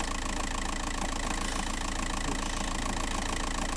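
TDI 105 diesel engine idling steadily, with a noise from the flywheel that the owner takes for a flywheel fault.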